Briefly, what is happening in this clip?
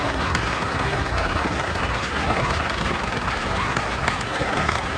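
Yamaha R15 V3 single-cylinder motorcycle engine pulling away.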